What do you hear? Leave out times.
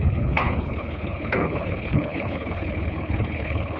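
Diesel tractor engine running steadily while pulling a seed drill through ploughed soil.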